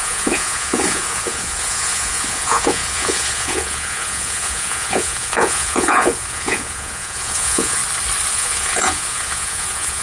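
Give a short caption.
Onions, bitter gourd and tomatoes sizzling steadily in oil in a metal kadai while a metal spoon stirs them, scraping and clicking against the pan.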